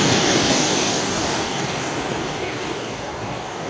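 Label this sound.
ocean waves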